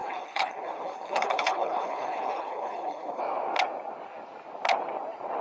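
Sharp drumstick strokes on a marching drum right at the microphone. There are single hard hits and two quick runs of about five strokes each, with a steady murmur underneath.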